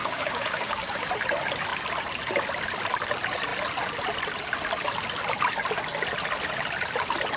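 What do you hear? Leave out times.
Shallow stream running over rocks, a steady babbling rush of water.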